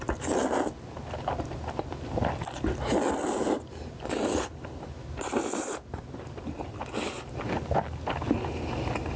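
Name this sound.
eating noodles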